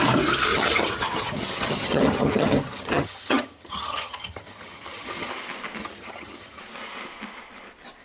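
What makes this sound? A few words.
water tap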